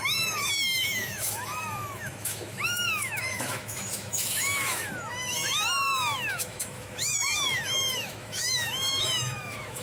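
Several young kittens mewing over and over, a quick string of short, high rising-and-falling mews, begging as they are syringe-fed.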